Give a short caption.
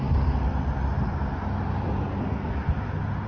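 Road traffic: cars and pickup trucks driving past over a railroad grade crossing, with steady tyre and engine noise.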